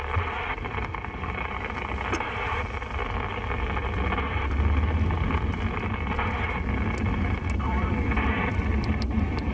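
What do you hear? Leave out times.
Steady hiss and crackle of 27 MHz band noise from the speaker of a President Lincoln II+ CB radio, with no station coming through clearly, over the low rumble of the car on the road.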